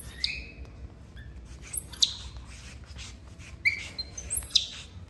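Baby macaque crying: a few short, high-pitched, sliding cries about every two seconds, the distress call of a baby monkey calling for its mother.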